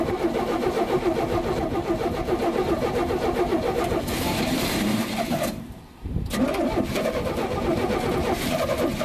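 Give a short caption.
1968 Bombardier tracked snow plow's engine starting in the cold and running.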